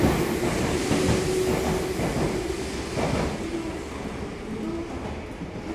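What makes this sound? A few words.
train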